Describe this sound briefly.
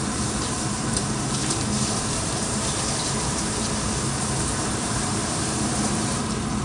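Steady low hum under a hiss like running water or frying.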